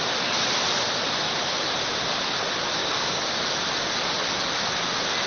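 A hill stream in flash flood after heavy rain, its muddy torrent rushing loudly and steadily.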